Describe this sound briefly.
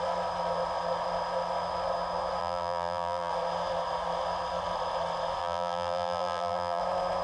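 Motors and propellers of a radio-controlled camera aircraft, heard up close from the camera it carries: a steady whirr with a high whine that wavers slightly in pitch.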